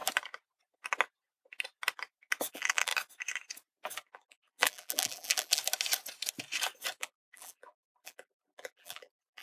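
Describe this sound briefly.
Irregular small clicks and taps of metal tweezers picking up tiny surface-mount LEDs and setting them on printed circuit boards and the wooden bench during hand soldering, coming in clusters with short pauses between.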